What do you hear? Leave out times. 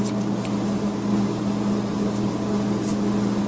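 Steady low electrical hum of the room.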